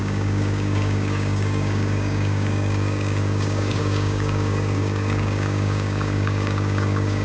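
Rocket Appartamento espresso machine's vibratory pump humming steadily while pulling an espresso shot.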